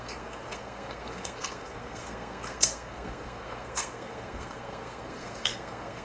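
Mouth sounds of eating lo mein noodles: scattered sharp, wet smacking clicks of chewing and sucking in noodles, the loudest about three seconds in, over a steady low background hum.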